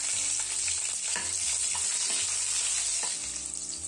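Sliced green chillies and cumin seeds sizzling in hot oil in a kadhai, the tempering (phodni) stage, with a steady hiss and scattered sharp crackles.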